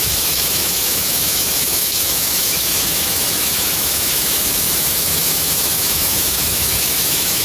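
Heavy rain pouring steadily.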